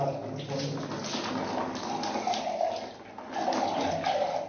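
Tap water running and splashing onto a small round metal pot (chembu) held under the stream, spilling into a bucket below.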